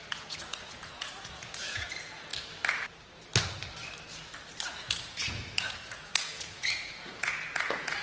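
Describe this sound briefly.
Table tennis rallies: a ball clicking sharply off the bats and table in quick runs of hits, with short pauses between points.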